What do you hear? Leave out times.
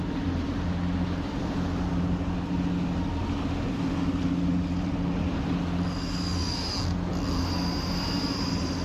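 Boat engine running steadily at trolling speed, a low even hum over rushing noise.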